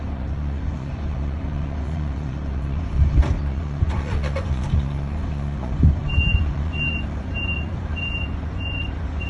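Riding rice transplanter's engine running steadily, with a couple of thumps. A bit over five and a half seconds in, a warning beeper starts: short high beeps about every two-thirds of a second.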